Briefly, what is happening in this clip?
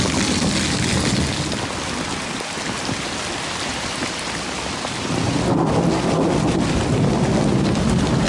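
Steady heavy rain.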